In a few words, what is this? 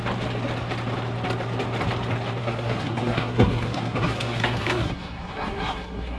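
car crusher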